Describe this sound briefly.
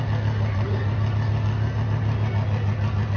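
Vehicle engines idling steadily, a loud, even low drone that holds without revving.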